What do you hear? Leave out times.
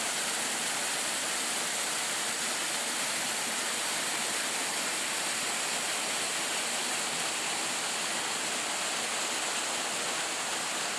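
Glen stream rushing and splashing down a rocky cascade.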